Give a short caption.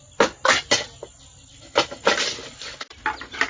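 Irregular sharp rustles and flaps, bunched in quick flurries at times and sparse at others, the scuffling of chickens being caught. A steady high-pitched whine runs underneath.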